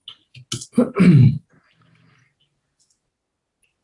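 A few soft keyboard clicks, then a person clearing their throat about a second in.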